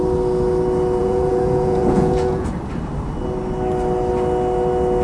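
Multi-note chime horn of a SEPTA Silverliner electric commuter train, heard from inside the lead car: two long blasts with a short gap between them, over the steady rumble of the train running on the rails.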